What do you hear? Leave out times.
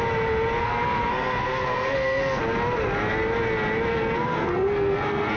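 Onboard sound of a micro sprint car's engine at racing speed, its pitch rising and falling as the throttle comes on and off.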